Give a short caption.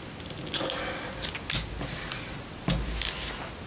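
A sheet of origami paper rustling and crackling as it is folded along a diagonal and the crease is pressed flat by hand.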